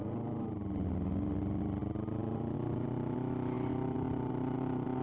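An automatic scooter's engine runs steadily while riding, its note rising slowly as it gathers speed.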